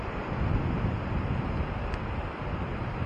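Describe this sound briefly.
Small waves breaking and washing up a sandy shore, a steady surf hiss, with wind buffeting the microphone in an uneven low rumble.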